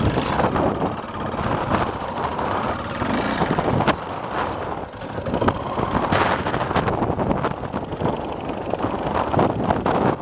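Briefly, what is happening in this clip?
KTM four-stroke single-cylinder enduro motorcycle engine running while the bike rides over rough, bumpy ground. Wind buffets the microphone, and there are frequent short knocks and rattles.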